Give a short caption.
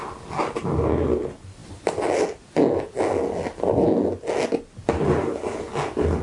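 Fingernails scratching, rubbing and tapping on the wipe-clean surface of a makeup bag: a continuous run of irregular short scratches and taps.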